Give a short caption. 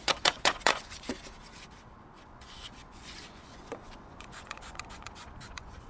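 A cloth rubbing and scraping over a sanded plastic bumper grille, wiping off the sanding dust before priming.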